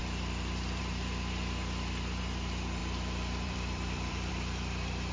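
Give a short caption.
Pressure washer's engine running steadily under load, with a steady hiss of the high-pressure water jet from the wand.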